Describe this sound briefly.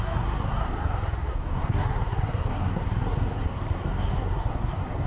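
Honda CB350's single-cylinder engine running steadily as the motorcycle is ridden, with other road traffic around it.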